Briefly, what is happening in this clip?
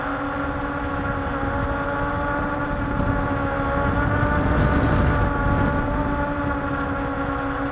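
Walkera Scout X4 quadcopter's brushless motors and propellers whining steadily in flight, heard from its onboard camera, with wind rumbling on the microphone.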